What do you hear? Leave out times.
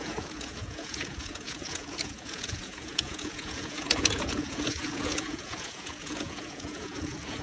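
Mountain bike rolling downhill: tyre noise on the road surface with scattered sharp clicks and rattles over a steady hum.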